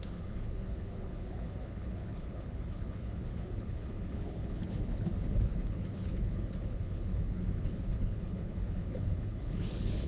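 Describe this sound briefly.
Car driving at road speed, heard from inside the cabin: a steady low rumble of engine and tyre noise, with a few short clicks or rattles scattered through it.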